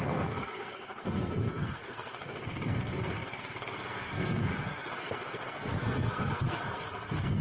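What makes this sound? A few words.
motorcycle engine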